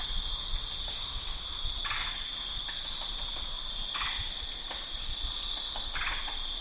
Soundscapes > Nature
Afternoon Woods in October - Midwest US (loop)
Sat out in the middle of a nature preserve in northern Indiana with my Clippy EM272 stereo mics plugged into a Tascam X6. You can hear cars and a train in the distance at times but I did some light processing to remove most of it. Loops seamlessly. The leaves are just starting to change colors and fall down when the wind picks up. You can hear chipmunks chirping, squirrels bickering, woodpeckers slowly bonking at the trees, and other birds singing at times all while the crickets and katydids provide a constant ambience.
ambiance, ambience, ambient, autumn, bickering, birds, call, chipmunk, chipmunks, clippy, clippys, crickets, em272, fall, field-recording, forest, katydids, leaves, loop, nature, peck, portacapture, squirrels, tascam, trees, wind, woodpecker, woodpeckers, woods, x6